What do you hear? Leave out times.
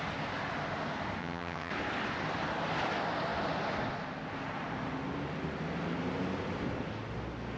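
Car driving, with steady road and wind noise and louder swells of rushing sound.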